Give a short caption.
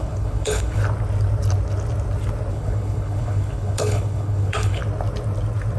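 A metal ladle stirring soup in a stainless steel pot, clinking sharply against the pot about a dozen times at irregular intervals, with faint liquid sloshing. A steady low hum runs underneath.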